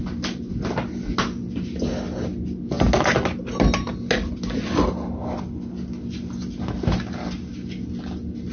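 Clicks, light clatter and rustling of a plastic container and a metal measuring cup being handled as brown sugar is scooped out, busiest with a cluster of sharp clicks and scraping about three to four seconds in.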